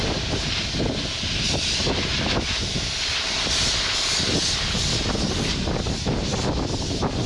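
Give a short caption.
Compressed-air paint spray gun with a paint cup, hissing steadily as it sprays, with a low rumble underneath.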